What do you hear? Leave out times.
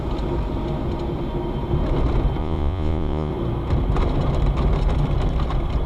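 Steady road and engine rumble heard from inside a moving car's cabin, recorded by a dashcam.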